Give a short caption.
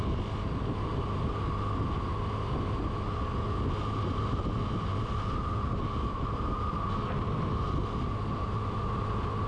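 Motorcycle cruising at a steady speed: an even engine drone mixed with wind noise on the microphone, with no gear changes or revving.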